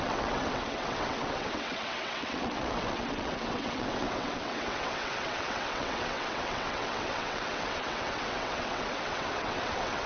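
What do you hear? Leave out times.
Beech T-34A Mentor in level cruise flight.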